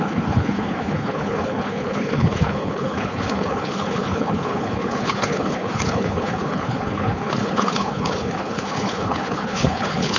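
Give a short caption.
Small cardboard firecracker boxes and plastic wrapping being handled and opened.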